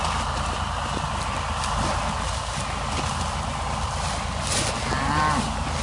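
A single short moo from one of the cattle about four and a half seconds in, rising and then falling in pitch. Under it, faint footsteps swish through dry grass.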